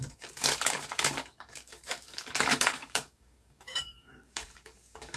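Crinkling and rustling of plastic packaging in a run of short bursts, likely the beef stock packet being handled, with a brief faint clink about four seconds in.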